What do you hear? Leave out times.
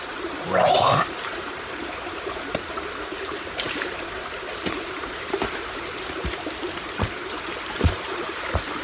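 A steady background rush with scattered sharp clicks and light knocks, about four of them, as camp cookware is handled around metal bowls and pots.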